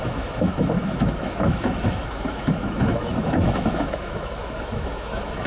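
Irregular knocks and thumps on a traditional wooden Dunajec raft as it sets off, over a steady low rush. A sharp knock a little past halfway is the loudest.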